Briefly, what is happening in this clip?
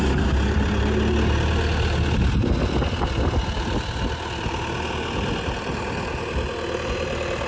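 JCB 3DX backhoe loader's diesel engine running while the machine works.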